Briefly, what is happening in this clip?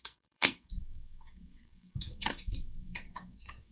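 Trading cards clicking against each other as a stack of baseball cards is thumbed through by hand: a string of light, sharp clicks at irregular intervals over a faint low hum.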